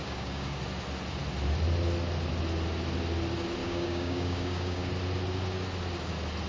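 Low, steady vehicle engine rumble under a constant hiss. It grows louder about two seconds in and then holds, with a faint hum over it for a few seconds.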